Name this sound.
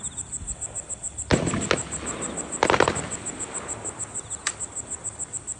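fireworks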